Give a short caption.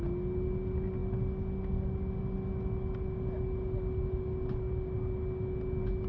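Steady rumble of an airliner cabin with a constant hum.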